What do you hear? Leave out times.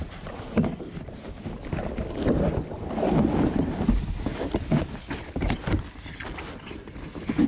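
Irregular knocks, thumps and scraping against the rubber tube of an inflatable boat as a netted bluefin tuna is wrestled alongside.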